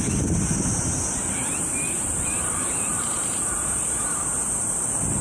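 Cicadas singing in a steady high-pitched drone, with a few faint short chirps over it in the first half and wind rumbling on the microphone near the start and the end.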